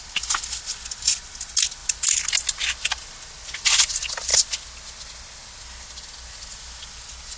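Light taps and clicks of board and paper being handled on a work table, with a metal angle weight set down on a board; two sharper knocks come about one and a half seconds in, and the last few seconds are quiet.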